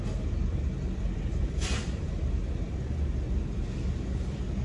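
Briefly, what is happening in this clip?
Low, steady rumble of a car idling, heard from inside the cabin, with a few faint clicks.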